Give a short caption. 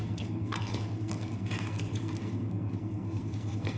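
Someone biting and chewing crunchy food.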